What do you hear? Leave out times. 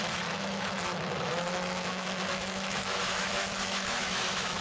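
Race car engines running on a dirt oval, loud and continuous, their pitch rising and falling as the cars accelerate and lift around the turns.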